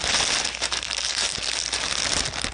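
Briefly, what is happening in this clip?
Shopping bag crinkling and rustling in irregular bursts as hands open it and dig inside, over a low steady hum.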